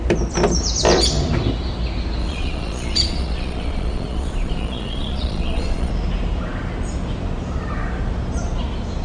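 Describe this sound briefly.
Several birds calling.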